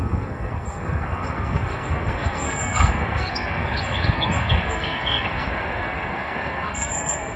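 Small birds chirping in repeated short, high notes, mostly in the middle and again near the end, over a steady low background rumble.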